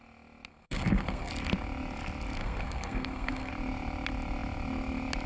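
A faint steady hum, then, about half a second in, a kayak pushing fast through choppy water: water rushing and splashing at the hull, with scattered knocks and clicks from the boat's gear over a steady hum.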